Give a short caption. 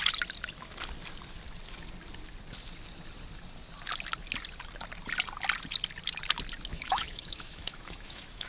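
Water splashing and dribbling as raw pig intestines are dunked, squeezed and lifted out of shallow water by hand. It comes in spells.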